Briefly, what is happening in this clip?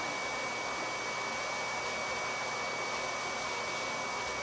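Electric pet grooming clippers running steadily, a constant motor whir with a thin high whine over a steady hiss, as they cut a Yorkshire terrier's coat.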